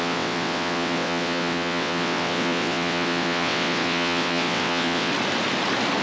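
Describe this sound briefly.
Steady rush of flowing water from a rocky stream, even and unbroken throughout.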